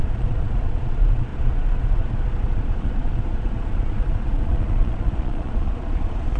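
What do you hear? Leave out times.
Car engine idling steadily, a constant low hum heard from inside the cabin with the side window open.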